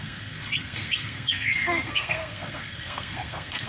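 Two- to three-day-old broiler chicks peeping faintly: a handful of short, rising peeps, most of them between a half and one and a half seconds in, with a few soft clicks.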